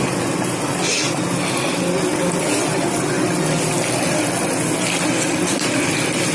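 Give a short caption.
Water bubbling at a rolling boil in a pan as roasted semolina (rava) is poured in and stirred with a wooden spatula.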